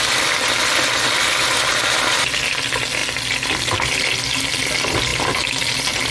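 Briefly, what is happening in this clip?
Boiled chicken pieces frying in hot avocado oil in a steel pan.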